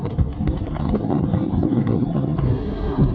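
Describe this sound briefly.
Fireworks going off: a dense run of sharp pops and bangs over a continuous low rumble.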